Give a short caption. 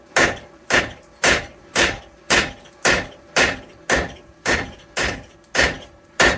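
A 2 lb sledgehammer pounding the corroded, seized rear wheel hub bearing assembly of a 2012 Subaru Outback to drive it out.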